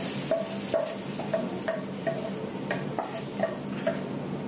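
Chicken fillets sizzling in a frying pan, with a utensil stirring and scraping in the pan in short regular strokes, about two a second.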